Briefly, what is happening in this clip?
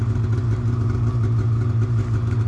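Snowmobile engine running under way on a trail.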